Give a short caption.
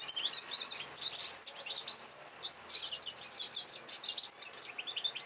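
Red siskin × canary hybrid singing: long phrases of rapid, twittering high notes, broken by a few short pauses.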